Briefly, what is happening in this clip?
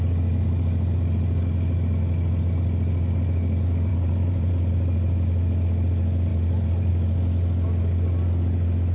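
A loud, steady low drone of a running engine.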